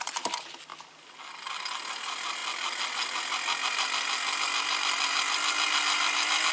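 Clockwork fan mechanism of a Vulkan bee smoker: a few ratchet clicks as it is wound up, then the clockwork runs with a fast, even rattle that slowly grows louder, blowing air through the smouldering fuel.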